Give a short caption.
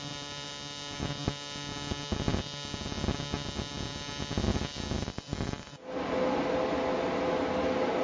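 TIG welding arc buzzing steadily. Its tone and loudness shift several times.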